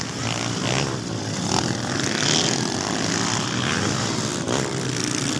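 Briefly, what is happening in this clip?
Several motocross dirt bikes racing, their engines revving up and down in overlapping rising and falling whines as they pass.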